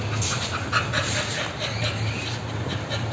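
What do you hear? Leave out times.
American Bully dog panting.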